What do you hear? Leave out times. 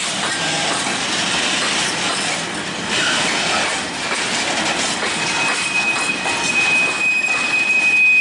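Freight train wagons rolling past close by: steady rumble and clatter of wheels over the rails.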